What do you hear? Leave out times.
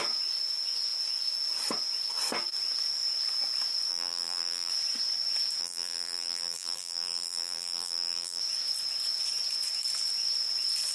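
A steady, high-pitched insect drone runs throughout.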